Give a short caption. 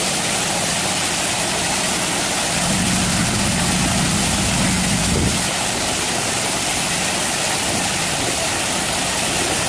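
Fireboat water cannons and deck hoses spraying, a steady rushing hiss of high-pressure water jets. Under it.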